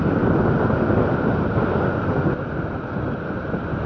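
Wind rushing over the microphone of a moving Honda CG 150 Fan motorcycle, with the bike's engine and road noise running steadily underneath.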